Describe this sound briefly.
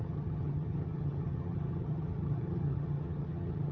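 Domestic cat purring steadily close to the microphone as its belly is rubbed.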